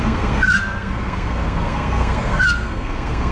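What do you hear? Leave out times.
Road traffic passing, heard from a moving e-bike, over a steady low rumble.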